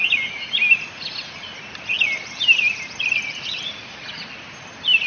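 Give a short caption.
Wild songbirds singing in short, repeated chirping phrases.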